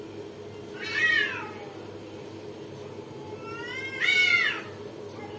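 Domestic cats in a face-to-face standoff, moaning at each other: a short yowl about a second in, then a longer one that rises and falls at about four seconds. This is the drawn-out warning yowl of a challenge between two cats.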